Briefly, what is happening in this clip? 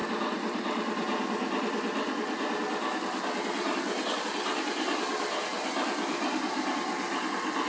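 O-gauge three-rail model trains running on a layout: a steady rumble of metal wheels on track that starts abruptly and holds throughout.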